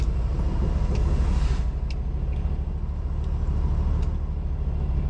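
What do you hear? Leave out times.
Heavy-haul semi truck's diesel engine running steadily under load, pulling an oversize wind-tower trailer.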